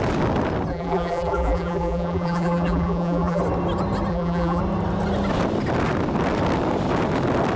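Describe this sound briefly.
Wind buffeting the microphone held at the open side window of a minibus moving at road speed, mixed with steady road and engine noise.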